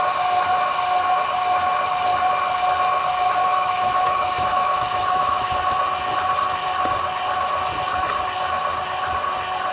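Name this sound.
linear actuator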